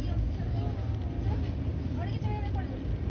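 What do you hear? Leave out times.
Steady low rumble of a moving passenger train heard from inside the coach, with people talking in the background.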